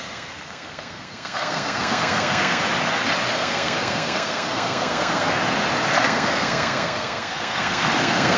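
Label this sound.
ocean waves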